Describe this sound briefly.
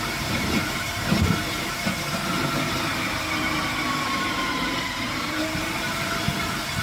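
Electric food processor grating pumpkin: the motor runs steadily.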